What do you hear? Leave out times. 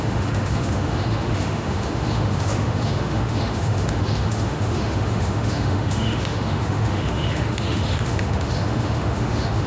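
Small birds chirping in short, repeated calls over a steady low hum.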